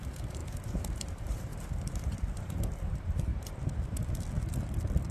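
Scattered light clicks and ticks, irregular and close together, over a steady low rumble.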